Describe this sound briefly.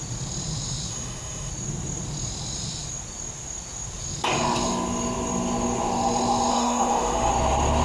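Insects chirping.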